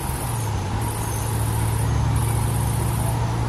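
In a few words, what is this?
insect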